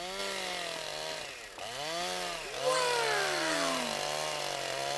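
Chainsaw running as it cuts into a tree trunk. It revs up at the start and again about two seconds in, then runs steadily.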